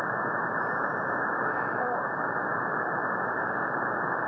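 Steady shortwave static from a software-defined radio receiver tuned to 3455 kHz, an HF air traffic control channel: an even, muffled hiss with no clear voice coming through.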